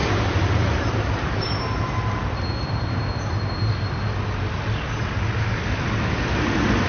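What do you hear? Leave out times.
Street traffic noise, a steady low rumble of passing vehicles.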